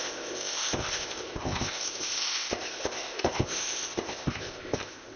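Aerial fireworks bursting in quick succession: repeated sharp bangs about twice a second over a continuous noisy haze.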